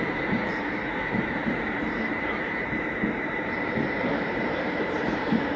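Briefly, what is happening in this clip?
Tram running along street track, heard from inside the front of the car: a steady rolling noise of wheels on rail with a constant whine held throughout.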